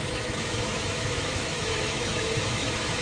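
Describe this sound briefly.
Steady machine running noise: a constant low hum under an even hiss, unchanging throughout.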